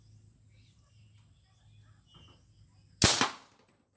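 A single sharp shot from a homemade PVC marble gun, about three seconds in, dying away within half a second. Faint bird chirps before it.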